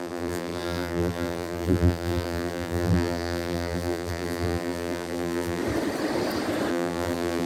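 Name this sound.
wind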